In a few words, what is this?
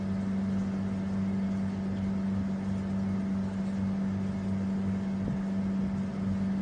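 pigeon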